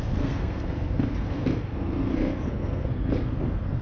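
Husqvarna 701 Enduro's big single-cylinder engine running at varying throttle on the move, with a few short knocks over rough ground.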